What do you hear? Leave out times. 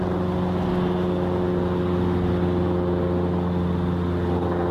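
Cessna 172S Skyhawk SP's four-cylinder piston engine and propeller droning steadily overhead in level cruise.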